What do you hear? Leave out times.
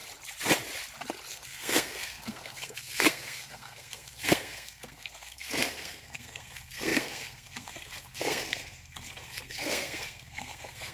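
Water being bailed out of a shallow muddy ditch with a plastic basin.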